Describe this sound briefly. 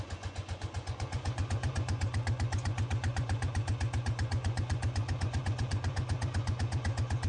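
Royal Enfield Bullet 350's single-cylinder engine idling with its steady thump through an aftermarket chrome silencer.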